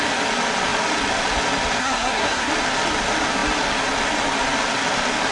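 Gas torch flame hissing steadily while heating a pure silver coin blank to soften it.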